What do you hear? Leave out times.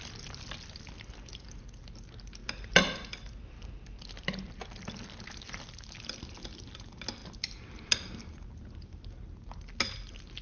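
Metal tongs and chopsticks clinking against ceramic plates and bowls while saucy bibim noodles and steamed dumplings are served, about eight sharp clinks scattered among soft wet sounds of noodles being lifted and dropped.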